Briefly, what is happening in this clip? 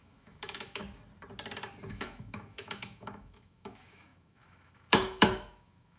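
A hand torque wrench ratcheting a large nut tight on a bolt held in a steel vise, torquing it to 120 foot-pounds. It makes scattered metal clicks and clacks.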